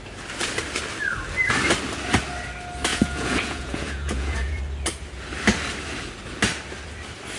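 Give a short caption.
Leafy mulberry branches rustling and swishing as they are pulled down and shaken, with sharp clicks and cracks of twigs and wood in among the rustle. Small birds chirp faintly now and then.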